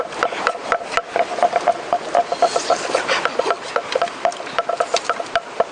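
Pestle pounding in a mortar: a quick, even run of sharp knocks, about four a second.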